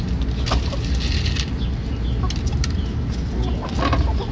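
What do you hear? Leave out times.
Young backyard chickens, cockerels and pullets, pecking cracked corn off the ground, with scattered sharp beak taps and low clucking over a steady low rumble.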